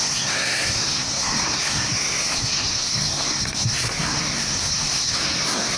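A steady, high-pitched chorus of insects, such as crickets, trilling without pause. A few short, sharp clicks come together about three and a half seconds in.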